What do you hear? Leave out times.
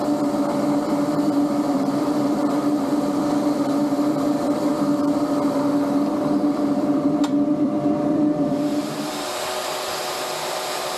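Small bench belt sander running with a steady motor hum while a metal bracket plate is ground against the belt, the rasp of metal on the abrasive coming and going.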